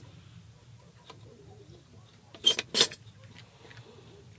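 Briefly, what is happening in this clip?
Kerosene hurricane lanterns being handled and lit: scattered sharp metal and glass clinks and knocks, several of them loud, over a faint steady low hum.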